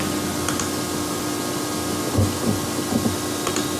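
A few sharp clicks of a computer mouse and keyboard, with some softer low knocks in the middle, over a steady low electrical hum.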